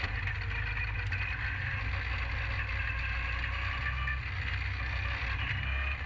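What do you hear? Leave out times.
SpeedSTR short-track race car's engine running hard at speed, heard from the cockpit. Its pitch climbs.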